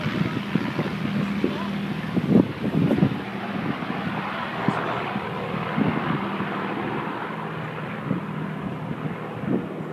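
Avro Lancaster bomber's four Rolls-Royce Merlin V12 engines droning steadily as it flies past, fading slowly as it moves away over the second half.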